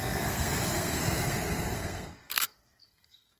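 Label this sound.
balloon burner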